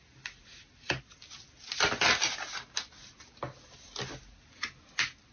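Oracle cards being handled: drawn from a deck and laid down on a velvet cloth, a scattering of soft card clicks and rustles, loudest about two seconds in.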